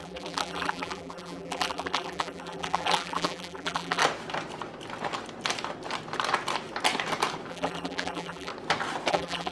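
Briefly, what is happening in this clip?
A Mountain House foil freeze-dried meal pouch crinkling as a long-handled spoon stirs rehydrated chicken fajita filling and seasoning inside it: a continuous, irregular run of crinkles and small clicks.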